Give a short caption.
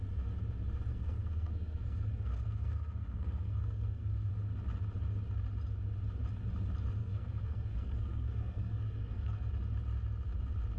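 Steady low rumble inside an airliner's cockpit as it rolls out along the runway after touchdown.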